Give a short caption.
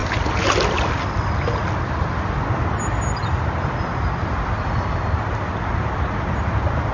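Steady rush of a river.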